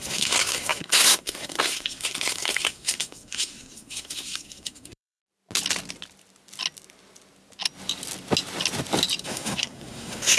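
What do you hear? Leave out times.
Paper rustling and tearing.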